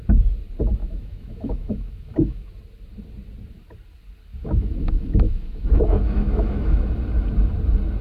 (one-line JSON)
{"title": "Šlavantai, Lithuania - A boat swaying in the water", "date": "2019-06-28 11:30:00", "description": "Dual contact microphone recording of a wooden boat being gently swayed by the water. Some environment sounds - wind, birds chirping - also come through a bit in the recording, resonating through the boat surface.", "latitude": "54.16", "longitude": "23.65", "altitude": "127", "timezone": "Europe/Vilnius"}